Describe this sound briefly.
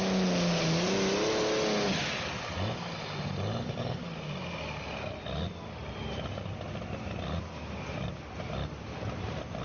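Turbocharged diesel pulling tractor running at full throttle under load, its engine note wavering as it pulls, with a high hiss overhead.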